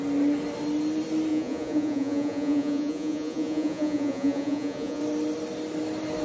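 Upright vacuum cleaner running while it is pushed back and forth over carpet: a steady motor hum whose pitch dips slightly a few times, growing a little louder near the end.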